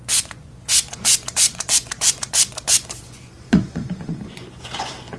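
Grooming brush raked in quick, even strokes through a timberwolf's thick coat, about three strokes a second, pulling out its shedding undercoat. A low thump follows partway through.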